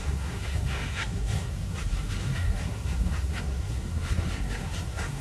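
Paintbrush laying short strokes of gouache on cardboard: a run of brief brush scrapes, about three a second.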